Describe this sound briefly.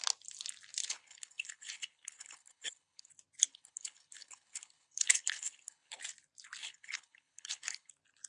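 Plastic piping bag crinkling as it is squeezed by hand.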